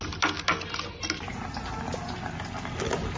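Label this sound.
boiling water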